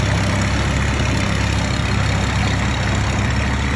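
Steady low hum of an engine running at an even speed.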